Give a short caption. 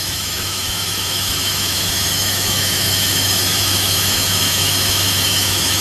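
Butter and patties sizzling in the hot wells of an electric pie maker, a steady hiss.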